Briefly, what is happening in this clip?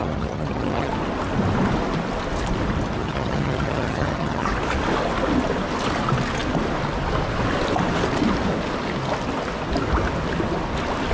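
Sea water lapping and splashing against the rock walls around a sea kayak, a steady wash with a few louder splashes.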